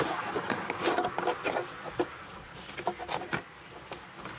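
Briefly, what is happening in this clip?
An Audi A8 D3's plastic air-filter housing and its cylindrical filter being worked by hand: irregular knocks, clicks and rattles over a steady background noise.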